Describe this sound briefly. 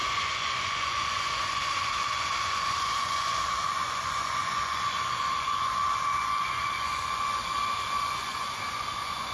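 Jet engines of a B-52H Stratofortress running at low taxi power: a steady, high whine over a rushing noise.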